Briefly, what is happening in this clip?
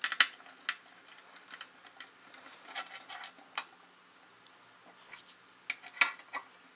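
Irregular light clicks and ticks of small metal hand tools and screws as bolts are driven by hand through a 3D-printed plastic motor mount into a stepper motor.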